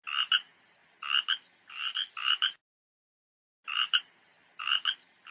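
A frog croaking in short calls, each with two quick pulses. The calls come in two runs, four and then three, with a pause of about a second between them.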